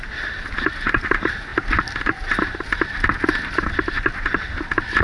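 Mountain bike rattling and jolting over a rough forest trail, with irregular clicks and knocks several times a second over a low rumble.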